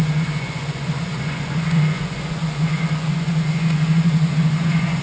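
Ultralight aircraft engine idling on the ground with the propeller turning, a steady low drone heard from the cockpit that swells slightly a couple of times.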